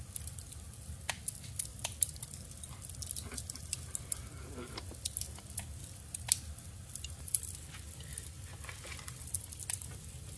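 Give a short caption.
Paper and scrapbooking materials being handled: scattered small clicks, taps and rustles of paper, over a steady low hum.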